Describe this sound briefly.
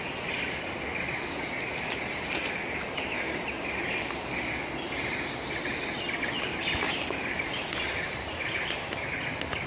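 Tropical forest insects chirring in rapid repeated pulses over a steady high whine.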